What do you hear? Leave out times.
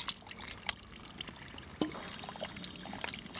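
Liquid trickling and pouring through a steel colander into a pot of curry, with sharp splats and clicks as hands press the fish pieces in the colander.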